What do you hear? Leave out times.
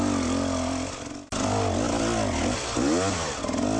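Enduro dirt bike engine revving up and down over and over as the throttle is worked on a rough trail.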